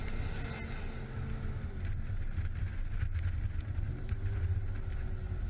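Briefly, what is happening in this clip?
Fire truck's diesel engine running at road speed, a heavy low rumble with wind and road noise on the hood-mounted camera.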